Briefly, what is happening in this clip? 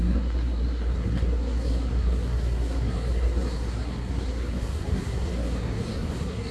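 Commuter train running along the track: a steady low rumble of wheels on rails, with a faint steady hum over it.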